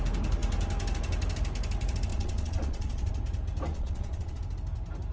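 Yellow rail maintenance vehicle passing and pulling away on the track: its engine runs with a fast, even clatter over a low hum, with a couple of single knocks from the wheels, fading slowly.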